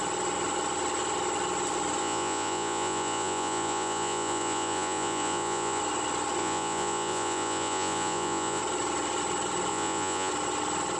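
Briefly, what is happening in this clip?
Air compressor running steadily: a constant mechanical hum with a high, unchanging whine.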